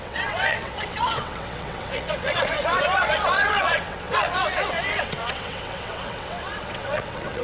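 Indistinct voices in several spurts of talk or calls, loudest in the middle, too unclear to make out words, over a steady low hum.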